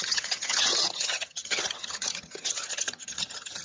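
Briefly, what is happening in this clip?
Foil Pokémon booster pack wrapper crinkling and tearing as it is pulled open, a run of crackles with sharp snaps; the pack is tough to open.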